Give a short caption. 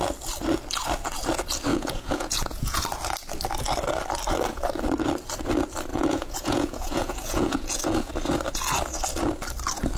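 Frost-coated freezer ice chunks being bitten and crunched.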